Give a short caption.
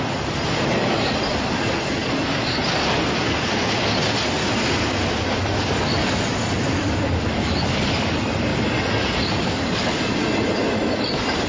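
Intermodal freight train's well cars and trailer-carrying flatcars rolling past, a steady loud rumble of steel wheels on rail with occasional clicks.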